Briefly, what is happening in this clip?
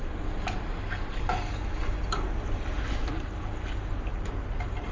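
Raw banana slices deep-frying in hot oil with a steady sizzle, while a wire-mesh slotted spoon stirs and scrapes in the metal pan.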